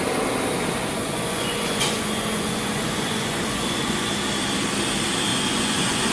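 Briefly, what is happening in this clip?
Heavy diesel truck engine running as a tanker truck pulls slowly past close by, with a faint high whine over the engine.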